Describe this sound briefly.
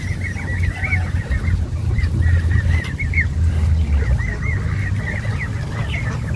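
A flock of Canada geese calling near the water, many short calls one after another, over a low steady rumble.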